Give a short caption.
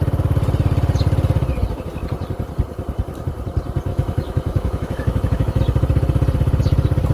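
Small motorcycle engine running at a steady low speed, with a strong low rumble.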